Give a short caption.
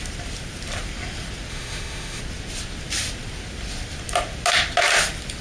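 Plastic case clips of an Acer Revo RL80 mini PC being prised open with guitar plectrums: scattered faint clicks and scrapes along the seam.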